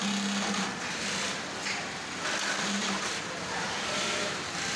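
Typical industrial sewing machine running in two short bursts of stitching, each under a second, over a steady background of workshop machinery.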